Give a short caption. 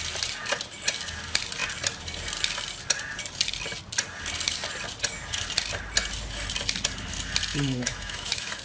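FUMA FA-560 automatic screw feeder running: a continuous dense clatter of small metal screws rattling and clicking inside the machine and along its rail.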